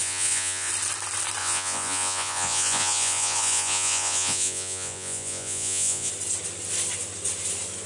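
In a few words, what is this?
frying egg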